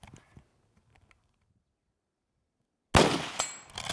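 A single rifle shot from a .30-30 lever-action rifle about three seconds in, ringing on briefly, followed near the end by sharp clacks of the lever being worked to eject the spent case and chamber the next round.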